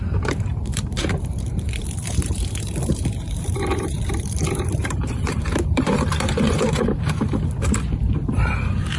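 Plastic water jugs being handled, crinkling and knocking together, with water sloshing inside them. The loudest knock comes about five and a half seconds in, among a run of clatter, over a steady low rumble.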